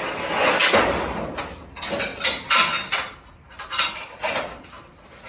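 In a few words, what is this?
chain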